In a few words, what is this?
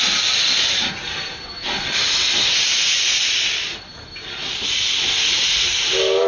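steam locomotive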